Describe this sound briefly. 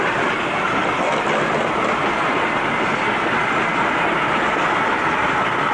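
Passenger coaches rolling past close by, their wheels rumbling and clattering on the rails.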